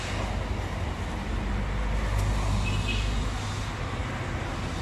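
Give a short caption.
Engine running steadily with a low, even rumble.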